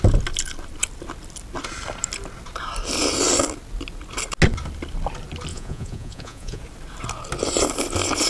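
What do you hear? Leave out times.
Close-up eating of chicken noodle soup: steady chewing, three long noisy slurps of noodles, and a few sharp clicks of chopsticks and spoon against the ceramic bowl.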